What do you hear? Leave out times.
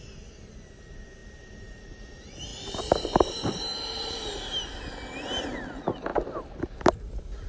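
Electric ducted-fan motor of a radio-controlled F/A-18 jet model whining as it taxis on grass.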